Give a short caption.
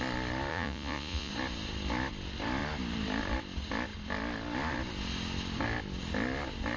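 Race ATV engine heard from on board, revving up and down continuously with throttle and gear changes, with frequent short knocks and clatter from the rough dirt track.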